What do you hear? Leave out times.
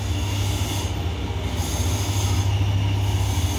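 Steady low machine hum.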